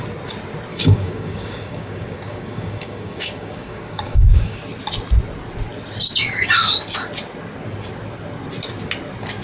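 Thin rice paper being torn by hand in small pieces: soft, scattered rustles and crackles, with a cluster of tearing sounds a little after halfway and a low bump about halfway through.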